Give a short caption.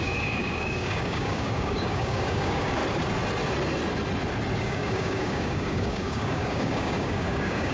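Norfolk Southern freight locomotive sounding its horn as it passes.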